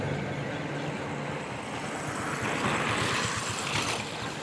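Outdoor road traffic: a motor vehicle's low engine hum, then a swell of noise about two and a half to three and a half seconds in as a vehicle passes. A rapid high-pitched pulsing starts near the end.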